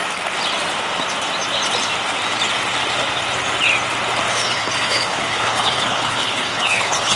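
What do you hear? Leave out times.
Steady hiss of light rain on leaves.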